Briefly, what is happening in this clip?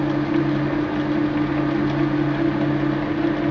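Boxford lathe running: a steady mechanical hum from its motor and drive, with two faint clicks.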